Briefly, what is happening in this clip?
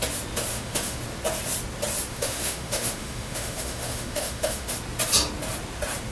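Paintbrush loaded with latex paint stroking over a wooden birdhouse.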